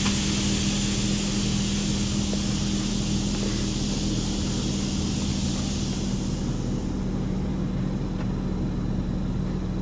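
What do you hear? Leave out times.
Water jets of a Water Wizard touch-free automatic car wash spraying the minivan, heard from inside the cabin as a steady hiss over a low hum.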